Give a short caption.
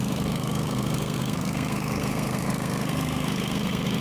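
Small engine-driven portable water pump running steadily, drawing floodwater out of a foundation pit through its suction hose.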